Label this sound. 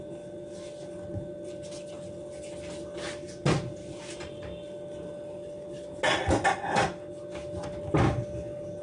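kitchen utensils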